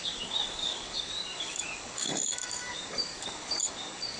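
Birds chirping and twittering in the background, with a brief sharp louder sound about halfway through and another sharp click about four seconds in.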